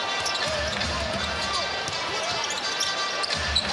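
A basketball being dribbled on a hardwood court, low thumps under a steady hum of arena crowd voices.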